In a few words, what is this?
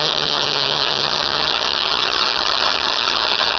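applause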